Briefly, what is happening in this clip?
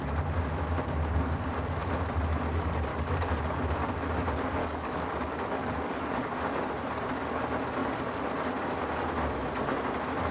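Steady rain hiss with the low rumble of a car driving on a wet road.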